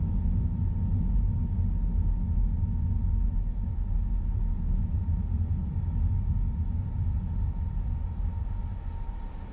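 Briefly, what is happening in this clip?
Car driving: steady low road and engine rumble with a faint constant whine.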